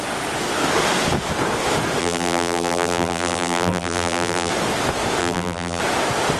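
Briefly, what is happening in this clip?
Ocean surf breaking on a sand beach, a steady wash of noise, with wind buffeting the microphone in uneven gusts.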